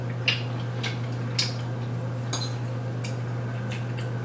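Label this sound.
cutlery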